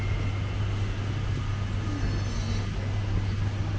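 Street background with a steady low engine hum from a vehicle running close by.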